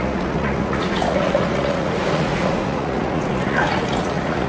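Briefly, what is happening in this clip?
Blended turmeric juice trickling and dripping through a mesh straining bag into a container as the bag is squeezed by hand.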